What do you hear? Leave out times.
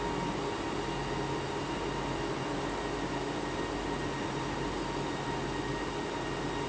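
Steady hum and hiss inside a stationary ART Mark III metro car with its doors open, carrying a faint steady whine from the car's ventilation and onboard equipment.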